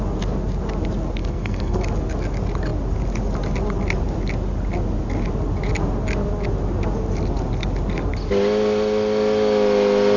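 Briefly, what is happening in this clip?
Fly buzzing, with scattered faint ticks.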